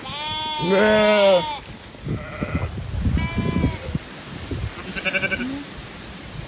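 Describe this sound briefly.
Sheep bleating in a flock: several wavering calls, one after another.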